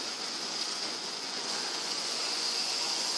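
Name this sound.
printing press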